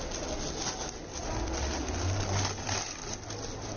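Crinkling and rustling as saree silk and its clear plastic wrapping are handled and unfolded.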